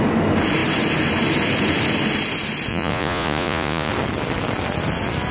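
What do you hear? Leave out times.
Compressed-air blow gun blasting a fidget spinner, a loud steady hiss of air with a faint whine from the spinning bearing gliding in pitch.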